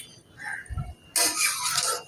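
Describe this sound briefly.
Metal spatula stirring spiced potato and taro pieces in a little water in a metal kadai: three bursts of wet scraping and sloshing, the masala being braised with water.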